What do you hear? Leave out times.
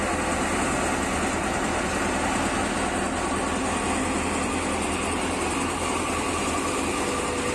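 ShaktiFarm nine-fan paddy thresher running steadily under load, driven through the PTO by a Sonalika DI 42 RX tractor, whose 42 hp engine runs beneath the drone of the threshing drum and fans.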